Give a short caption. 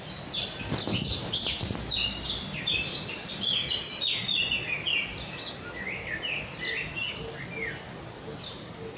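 Songbirds singing in an early-morning chorus.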